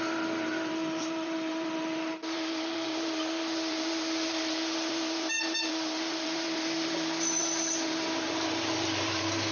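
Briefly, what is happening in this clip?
A steady, even-pitched hum throughout. Over it.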